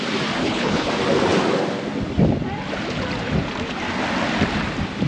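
Ocean surf washing onto a rocky shore, swelling and easing, with wind buffeting the microphone from about two seconds in.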